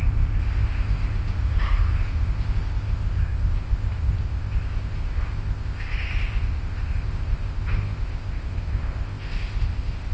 STUDNIČKOVA, Praha, Česká republika - Magpies of Albertov
evening street with magpies
Univerzita Karlova V Praze, Prague, Czech Republic, 6 October 2013